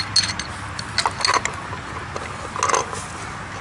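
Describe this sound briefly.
Metal hand tools clicking and clinking on the fitting where the drop pipe joins an old submersible well pump while it is being loosened.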